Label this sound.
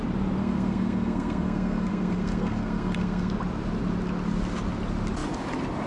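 river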